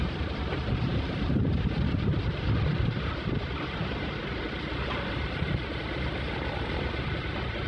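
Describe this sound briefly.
Heavy vehicle's diesel engine running steadily.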